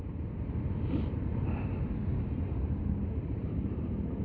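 Yamaha Scorpio Z's single-cylinder four-stroke engine running steadily, heard from on the bike, fitted with a Pulsar 220 carburettor; the level rises slightly.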